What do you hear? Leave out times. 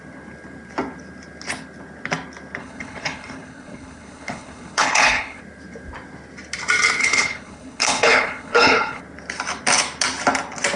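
Syvio 600W personal blender's motor running steadily at full speed.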